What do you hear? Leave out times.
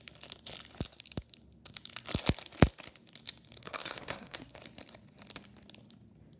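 Foil wrapper of a Topps Chrome baseball card pack crinkling and tearing as it is pulled open by hand.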